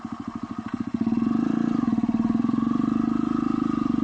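Motorcycle engine running at low revs with an even beat. It is throttled up about a second in, grows louder and holds there, then eases off just before the end.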